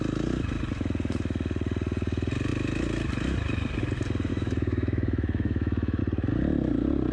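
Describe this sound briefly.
Dirt bike engine running as it is ridden along a rough forest single track, the revs rising and falling with the throttle.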